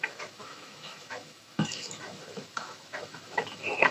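Fingers mixing rice and fish curry on a steel plate: faint, scattered wet clicks and ticks, with a sharper tap a little under two seconds in and a brief squeak near the end.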